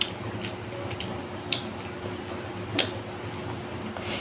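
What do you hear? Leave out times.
Wet squishing and sticky clicks of rice and dal being mixed and pressed by hand on a plate, mixed with close-up chewing and mouth sounds. Scattered short ticks sit over a steady low hum.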